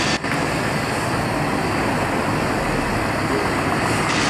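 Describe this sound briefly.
Steady rushing outdoor background noise.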